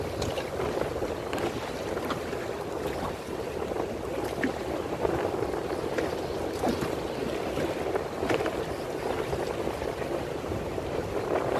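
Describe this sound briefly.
A small fishing boat under way: a steady rush of water and wind, with a few light clicks and knocks.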